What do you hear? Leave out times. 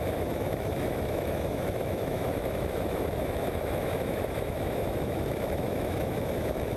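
Apollo Jet Star microlight trike's engine and pusher propeller running steadily in level cruise flight, a constant drone that does not change, mixed with wind rush over the wing-mounted camera.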